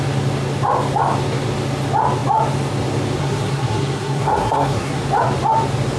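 A dog barking in quick pairs of short barks, four pairs in all, over a steady low hum.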